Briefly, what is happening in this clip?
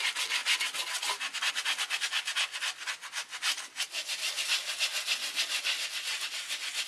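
Bristle brush scrubbing a wet, lathered suede Converse Chuck Taylor sneaker in rapid back-and-forth strokes.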